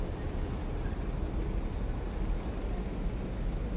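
Steady city traffic noise in congested street traffic, with a heavy low rumble throughout.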